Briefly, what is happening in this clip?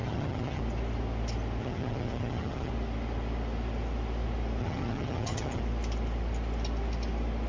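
Steady, loud low drone of running refrigeration machinery, with a hum of a few steady tones. Scattered light clicks and rattles come from wire leads and connectors being handled at the fan motor.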